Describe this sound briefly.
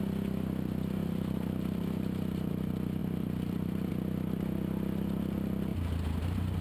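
Dirt bike engine running steadily as the bike rides over gravel, with scraping and rattling from the ride.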